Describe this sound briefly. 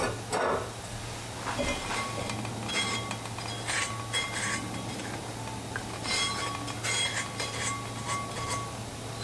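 Cookware clattering: two loud bouts of metal knocking against a gas hob's grates.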